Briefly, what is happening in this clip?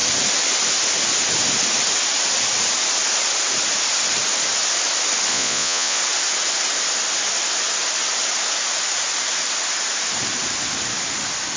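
Fountain water splashing, a steady rushing noise that fades away gradually over the whole stretch.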